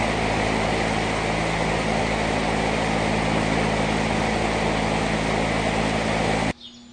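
Electric fan blowing air across a model sail: a steady motor hum with a rush of air, cutting off suddenly about six and a half seconds in.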